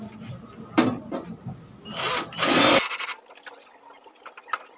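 Cordless drill-driver running in short bursts, backing out the cover screws of an amplifier: a brief burst about a second in and a longer one just after two seconds.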